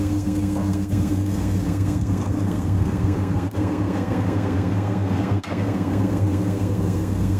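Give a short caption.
Cumin seeds sizzling and crackling in hot ghee, over a steady low hum.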